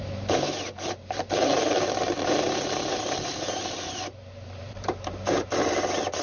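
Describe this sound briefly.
Milwaukee M12 Fuel cordless ratchet running in repeated short bursts, loosening the nuts on the rusted generator drip-tray mounts.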